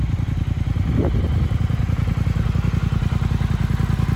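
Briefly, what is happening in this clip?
2022 Triumph Speed Twin's 1200 cc parallel-twin engine idling steadily.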